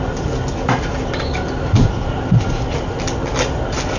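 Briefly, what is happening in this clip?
Trading card packs and cards being handled on a table mat.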